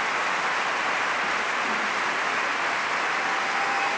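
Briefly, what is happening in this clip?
A large auditorium crowd applauding steadily in a long, sustained ovation.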